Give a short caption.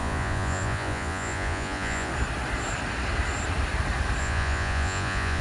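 Sri Lanka Railways M6 diesel-electric locomotive approaching from a distance.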